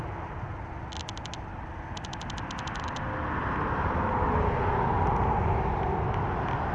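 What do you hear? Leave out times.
A motor vehicle running outdoors.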